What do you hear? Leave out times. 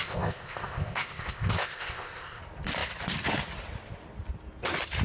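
Shotgun firing at flying clay targets.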